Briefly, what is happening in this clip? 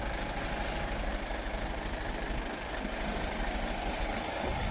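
Mercedes-Benz Actros 2548 tractor unit's 12.8-litre straight-six diesel idling steadily, with a low rumble and diesel clatter.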